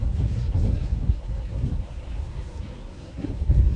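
Wind buffeting the handheld recorder's microphone: an uneven low rumble that rises and falls in gusts, dipping about three seconds in and swelling again near the end.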